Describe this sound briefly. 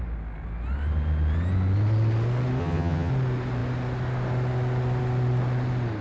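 E-flite Turbo Timber's electric motor and propeller heard from the onboard camera, with air noise.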